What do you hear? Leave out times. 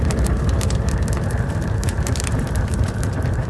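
Cinematic logo-reveal fire effect.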